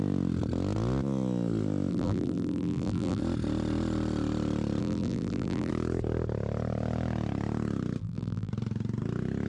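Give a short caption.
Dirt bike engine running under throttle on a trail ride, its pitch rising and falling over and over as the rider works the throttle.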